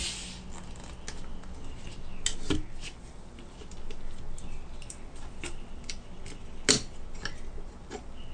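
Irregular sharp clicks and taps of a metal-frame mecha action figure's joints and armour parts being handled and posed, with a short rustle near the start.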